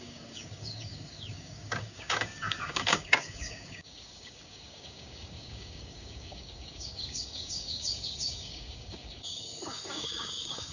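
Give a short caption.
Outdoor rural ambience: a steady high-pitched insect drone with scattered bird chirps.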